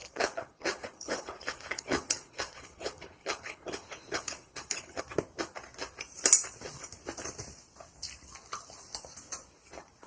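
Chewing a mouthful of kimchi: an irregular run of crisp, wet crunches and mouth clicks, a few a second, with one sharper click about six seconds in.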